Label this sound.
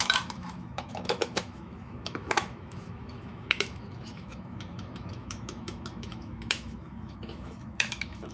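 chopsticks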